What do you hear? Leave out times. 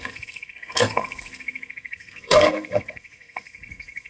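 Irregular knocks and clinks of hard objects being handled.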